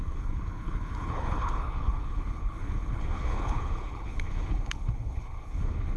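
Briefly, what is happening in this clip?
Wind buffeting a handlebar-mounted action camera as a bicycle rolls along a paved road, with a faint steady whine under it. Cars pass in the other lane several times, each swelling and fading.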